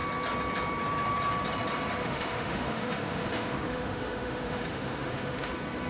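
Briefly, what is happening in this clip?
Industrial horizontal hydraulic baler running with a steady hum from its electric motor and hydraulic pump.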